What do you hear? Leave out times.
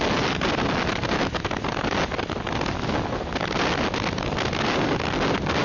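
Gale-force jugo, a southeasterly wind of about 8 Beaufort, blowing hard across the microphone: loud, unsteady wind buffeting with waves breaking against the quay beneath it.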